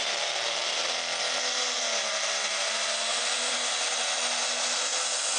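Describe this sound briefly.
Light super stock pulling tractor's turbocharged diesel engine running flat out, dragging the weight-transfer sled. Its pitch wavers up and down through the pull.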